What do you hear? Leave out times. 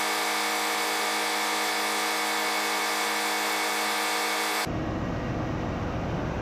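Turning gear of a MAN B&W 6S60MC-C main engine slowly turning the engine over through its toothed flywheel: a steady whine of many held tones from the electric motor and gearing.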